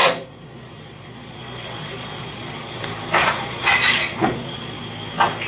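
Metal spoon knocking and clinking against a large aluminium cooking pot: one sharp knock right at the start, then a few lighter clinks in the second half, over a low steady hiss.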